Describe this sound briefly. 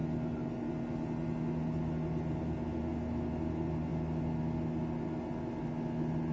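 Boeing 737-800's CFM56-7B turbofan engines heard from inside the passenger cabin in flight.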